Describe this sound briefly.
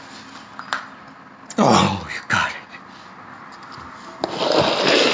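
Irregular knocks, clicks and scrapes of a plastic treat cup on a hardwood floor as a Border Collie puppy works at it to get the food out.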